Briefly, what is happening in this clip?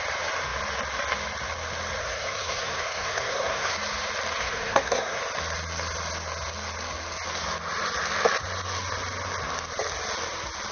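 Fresh drumstick (moringa) leaves sizzling steadily in hot oil with fried onion and green chillies in a steel kadhai, with a few sharp clicks of a metal spatula against the pan as they are turned.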